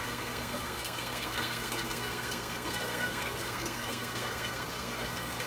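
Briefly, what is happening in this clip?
Reef aquarium running: faint, steady trickling and dripping of circulating water over a low, steady hum.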